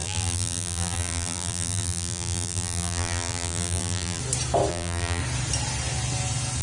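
Steady low hum and hiss, with a light metallic clink of a hand tool on the valve adjuster of a Honda TMX 125 engine about four and a half seconds in.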